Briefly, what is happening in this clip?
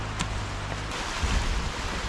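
Hikers' footsteps crunching along a stony, gravelly trail.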